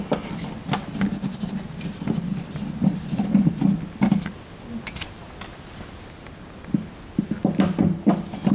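Flat-head screwdriver backing out wall-plate screws: irregular small scraping and clicking of the blade turning in the screw heads and the hand handling the screw, with a denser run of louder clicks near the end.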